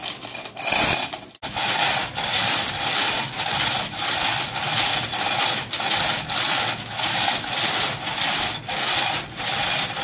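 Hand-pulled chain hoist lifting a heavy gearbox: the chain runs through the hoist in a rough, rhythmic rasping rattle, about two pulls a second, with two brief breaks.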